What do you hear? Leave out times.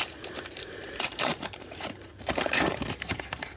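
Plastic wrapper of a Mosaic football card cello pack being torn open and crinkled by hand.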